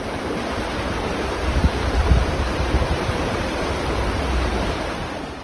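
Shallow, fast-flowing river rushing steadily, cutting off suddenly near the end.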